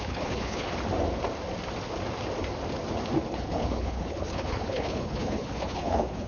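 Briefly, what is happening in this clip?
Deep, steady rumble of a Herrenknecht tunnel boring machine's cutterhead grinding through the last rock of the tunnel face just before breakthrough, mixed with the hiss of water hoses spraying the face.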